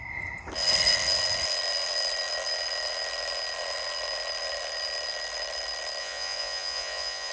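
An alarm clock ringing, starting abruptly about half a second in and carrying on steadily. Before it comes a brief, faint pulsing chirp.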